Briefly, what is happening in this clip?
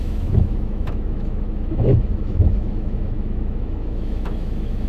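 Belanger Saber SL1 touchless car wash's on-board air-blade dryer blowing over the car, heard from inside the car as a steady low rumble with a few dull thumps.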